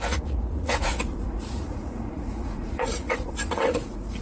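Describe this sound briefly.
Kitchen knife cutting preserved radish into thin shreds on a wooden cutting board.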